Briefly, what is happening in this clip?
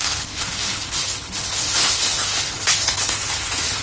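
Crinkling of plastic bags and bubble wrap and rustling of shredded-paper packing as groceries are lifted out of a cardboard box, with a few light knocks.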